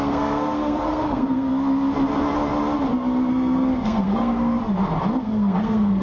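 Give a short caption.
Naturally aspirated four-cylinder Super1600 engine of an Alfa Romeo MiTo rallycross car, heard from inside the cockpit, revving hard. Its pitch climbs through each gear and drops sharply at every shift or lift, again and again through the lap.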